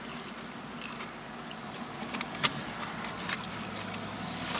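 Eating fried chicken out of a paper box inside a car: a few short sharp crinkles and crunches, the loudest about halfway through, over a steady car-cabin hum.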